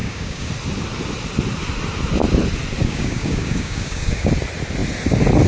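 Wind buffeting the microphone: an irregular, gusty rumble that grows louder about a second in.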